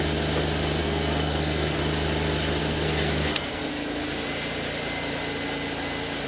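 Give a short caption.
A drain-clearing machine's engine running steadily.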